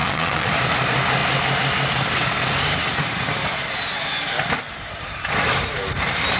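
Pulling tractor's engine running loudly at the start line, a steady rumbling drone over dense noise, with a single sharp click a little past halfway and a brief dip in level just after.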